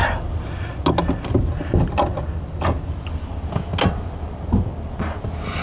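Scattered metallic clicks and clinks of hardware being handled inside a Bobcat 443 skid-steer loader's cab as the operator settles in, the sharpest about one and a half seconds in.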